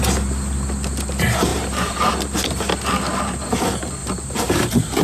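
Light rustling, scraping and small irregular clicks as a new pleated air filter is pushed and twisted into its housing on a Club Car golf cart.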